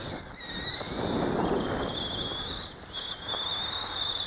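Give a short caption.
Dromida DB4.18 1/18-scale electric RC buggy driving, its drivetrain giving the high-pitched squeal this buggy makes.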